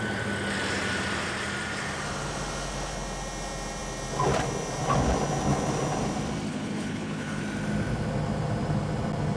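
Single-engine training airplane's piston engine and propeller running steadily, with a few short knocks and a brief chirp about halfway through.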